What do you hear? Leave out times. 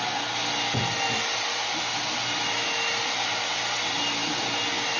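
Handheld electric polisher running steadily, its pad working along the edge of a granite countertop.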